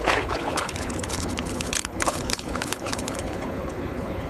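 Steady low rumble of wind and water around a boat at sea. A run of sharp clicks and crackles comes in the first three seconds.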